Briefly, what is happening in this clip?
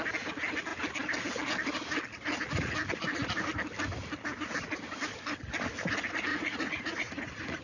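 A large flock of mallards quacking continuously while they feed, a dense, overlapping chatter of quacks with many short clicks mixed in.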